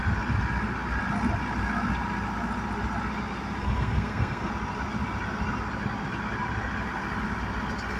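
Diesel engines of a JCB backhoe loader and a New Holland tractor running steadily while the backhoe digs and loads earth, with a brief higher hiss near the end as a bucketful of soil pours into the tractor's trailer.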